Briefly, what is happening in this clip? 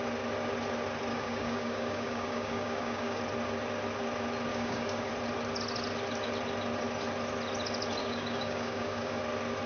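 35 mm film projector running: a steady mechanical whir and hum.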